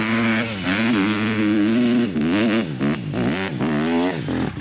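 Dirt bike engine revving up and down as the bike climbs a hill, with a quick run of throttle blips, pitch rising and dropping several times, in the second half.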